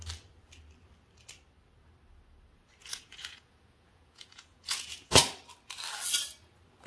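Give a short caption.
Plastic flip-top caps of M&M's Minis tubes snapping open, with tearing of the tubes' seal wrappers and small candy-coated chocolates rattling out into a glass dish. The sharp snaps and short rustling swells come one at a time, with quiet gaps between.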